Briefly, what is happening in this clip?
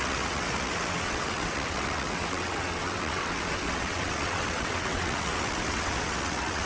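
Ocean surf as a steady, even rush of noise, with no single breaking wave standing out.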